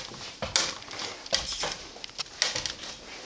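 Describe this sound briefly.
Footsteps climbing bare wooden stair treads: an uneven run of knocks and scuffs.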